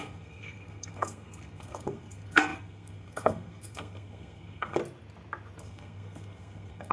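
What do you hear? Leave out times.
Wooden spoon stirring a thick yogurt gravy in a metal cooking pot, knocking and scraping against the pot's sides and bottom at irregular intervals. The gravy is kept moving so the curd does not split. A faint steady low hum runs underneath.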